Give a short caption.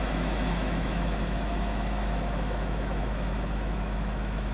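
Class 170 diesel multiple unit passing and pulling away: the steady low drone of its underfloor diesel engines.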